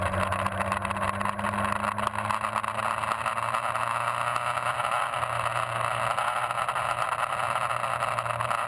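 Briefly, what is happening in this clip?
Motorcycle engine running under way, recorded by a camera mounted on the bike, with heavy wind rush over the microphone.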